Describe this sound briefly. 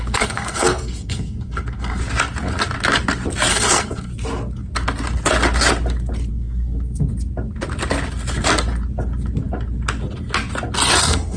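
Cardboard-backed plastic blister pack of a die-cast toy truck being torn open and handled: irregular rips, crinkles and sharp clicks, with a few longer stretches of tearing.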